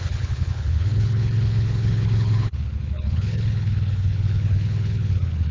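Side-by-side UTV engines running at low, steady throttle while crawling through deep mud and water. The sound breaks off briefly about two and a half seconds in, and a second engine takes over with a similar steady hum.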